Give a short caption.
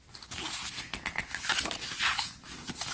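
Glossy pages of an album photobook being handled and turned: irregular paper rustling with many small crackles and clicks.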